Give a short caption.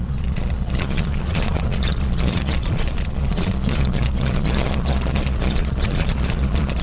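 Steady low rumble with a crackling hiss above it: wind buffeting the microphone while travelling.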